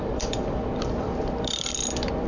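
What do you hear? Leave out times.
A 10 mm ratcheting wrench clicking in several short runs as it backs out the small clutch pressure-plate bolts on a Harley Dyna big twin, with single clicks of the tool between runs. A steady low hum sits underneath.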